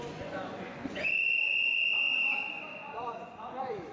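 Referee's whistle: one long, steady blast of a little over a second, halting the ground wrestling on the mat. Shouting voices come before and after it.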